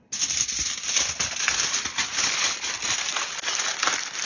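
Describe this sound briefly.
Aluminium foil crinkling as it is folded by hand around an ear of corn on the cob: a dense run of crinkles and sharp crackles.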